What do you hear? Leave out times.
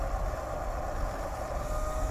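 Burromax electric minibike riding over brick pavers: a steady low rumble of wind on the microphone and tyres clattering over the bricks.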